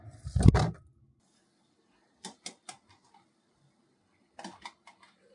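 A single heavy thump about half a second in as the refrigerator is shut. After it there is quiet, broken by a few sharp clicks and taps in two short groups as eggs are handled and set into a small metal pot on the gas stove.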